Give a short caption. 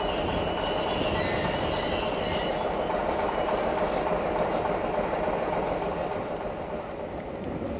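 A train rolling slowly along the station tracks: a steady rumble of wheels on rail.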